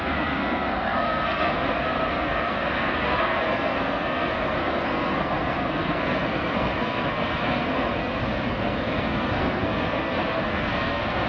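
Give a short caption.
Twin jet engines of a Boeing 777 running at takeoff power during its takeoff roll.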